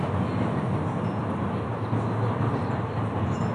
Wetland in Bogota, this place three fundamental sounds like the wind, tree leaves and traffic. We can hear also some sound signs like hanging bells, bus brake, cars hitting the floor (metalik sound when the car jumps) a truck horn. Also for some sound marks, we can hear a few voices and birds
Región Andina, Colombia, 16 May